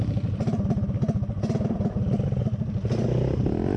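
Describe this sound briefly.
Small single-cylinder four-stroke off-road engine running hard and revving up and down while riding a rough dirt trail, with rattling from the machine over the bumps.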